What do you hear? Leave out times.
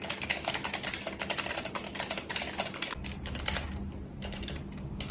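Fast typing on a Keychron K3 low-profile mechanical keyboard with brown switches.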